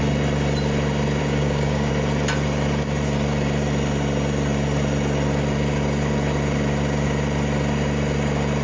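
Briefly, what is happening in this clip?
Kubota BX25 subcompact tractor's three-cylinder diesel engine running at a steady speed while the tractor is driven, with no change in pitch.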